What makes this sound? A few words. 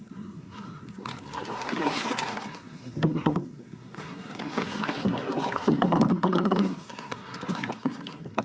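water splashing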